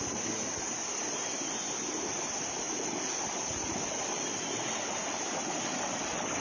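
Steady high-pitched drone of tropical forest insects over the even rush of river water.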